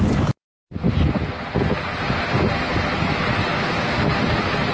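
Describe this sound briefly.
Wind buffeting the microphone over surf washing in on the beach.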